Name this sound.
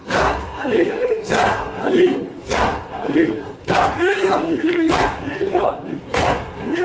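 chest-beating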